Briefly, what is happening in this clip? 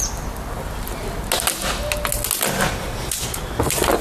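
Riding boot heels and soles stepping and pressing down on a flat bar with small round pieces fixed to it, on a plywood board: scattered sharp clicks and cracks, with bursts of crackling and scraping as pieces snap off and skitter across the wood.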